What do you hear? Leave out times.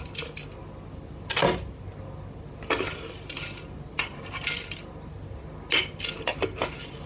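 Scattered taps, clicks and rustles of tea-making handling: loose-leaf tea tipped from a metal tin into a plastic tea infuser, with the tin and lid knocking.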